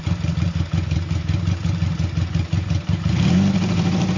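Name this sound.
motorcycle engine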